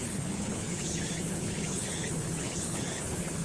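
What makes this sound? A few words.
insect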